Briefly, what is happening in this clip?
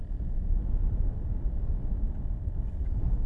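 Low wind rumble buffeting the microphone on open ice, steady throughout.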